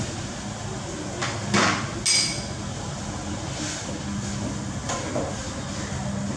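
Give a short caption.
Metal spoon knocking and scraping against an aluminium cooking pot while stirring. The clinks are scattered.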